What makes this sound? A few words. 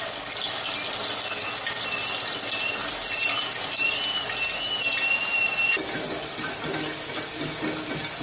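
fuel pouring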